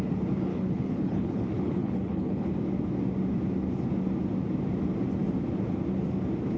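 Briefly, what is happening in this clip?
Steady cabin noise inside an Airbus A319-111 seated beside the wing: the rush of its CFM56-5B5 turbofan engines and the airflow on the descent, with a steady low hum.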